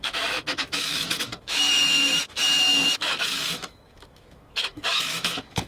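Cordless drill/driver running in short bursts into the edge of plywood, working a pilot hole and screws for a glued-and-screwed butt joint. Two steady whines come about one and a half and two and a half seconds in, and light knocks of handling follow near the end.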